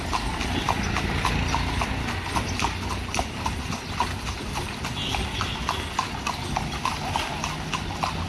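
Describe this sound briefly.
Horse's hooves clip-clopping in a quick, steady rhythm on a paved street, heard from the carriage the horse is pulling, over a constant low rumble.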